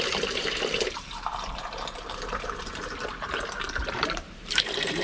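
Water running steadily from the outlet of a newly installed carbon water filter, flushed to wash out the carbon fines before drinking. The flow changes about a second in and drops out briefly about four and a half seconds in before running on.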